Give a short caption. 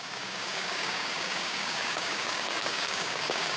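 Steady rain hissing on forest leaves and paving stones, with scattered drips.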